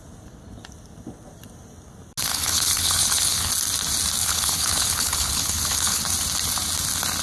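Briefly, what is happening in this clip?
Steaks sizzling on the hot griddle plate of a wood-fired fire pit.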